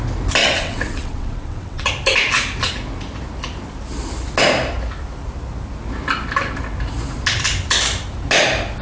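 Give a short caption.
Glass being pressure-flaked into an arrowhead.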